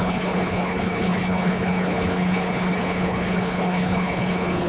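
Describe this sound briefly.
Light aircraft engine running steadily in flight, with wind noise.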